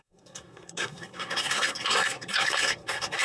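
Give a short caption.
Scattered light ticks and scrapes as a wheel marking gauge scores shoulder lines into quarter-sawn oak, over a faint hum.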